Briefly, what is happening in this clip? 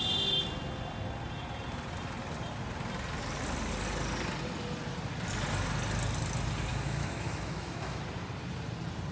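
Steady road-traffic rumble of passing vehicles.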